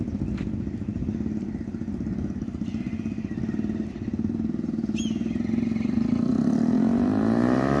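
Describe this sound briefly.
Yamaha MT-15's single-cylinder engine running through an aftermarket SC-Project exhaust as the bike is ridden past.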